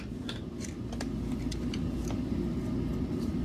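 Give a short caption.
Two blasts of compressed air hissing.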